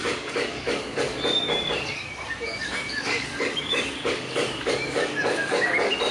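A pit bull breathing in quick rhythmic huffs, about five a second, with birds chirping in the background.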